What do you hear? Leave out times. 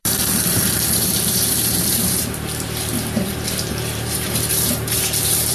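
Water spraying steadily from a handheld shower head onto a small dog in a bathtub as he is wetted and washed.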